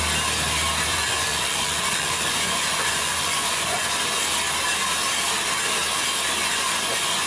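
Small drum coffee roaster running mid-roast: its drum motor and blower give a steady low hum with a hiss of air over it, and a few faint clicks.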